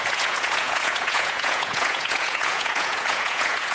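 Audience applauding: many hands clapping in a dense, even patter at a steady level.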